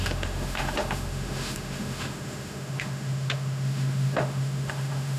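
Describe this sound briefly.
Scattered small clicks and light knocks of camping gear, a gas lantern and a round padded case, being handled on a wooden camp table.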